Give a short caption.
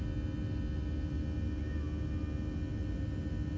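Cabin noise of a Boeing 737-700 climbing after takeoff: the steady drone of its CFM56-7B turbofan engines at climb thrust, a deep rumble with several steady tones above it.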